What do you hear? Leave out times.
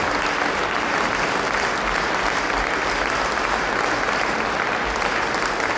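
Concert audience applauding at the close of a live orchestral performance.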